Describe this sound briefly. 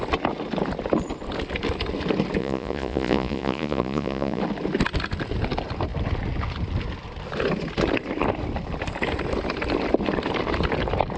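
Mountain bike rattling down a rocky track: tyres crunching over loose stones, with a continuous clatter of frame, chain and suspension knocks, and wind rumbling on the handlebar-mounted camera microphone.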